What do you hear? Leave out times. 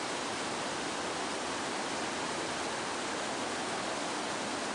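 Whitewater rapids rushing: a loud, steady, even noise of churning water that does not let up.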